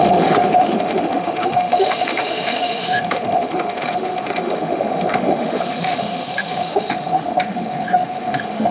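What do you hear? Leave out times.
Scuba diver breathing through a regulator underwater.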